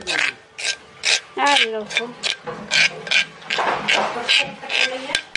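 Metal spoon scraping ground coconut koya out of a stone mortar, in short repeated strokes about two or three a second, with a few sharp taps of the spoon on the stone near the end.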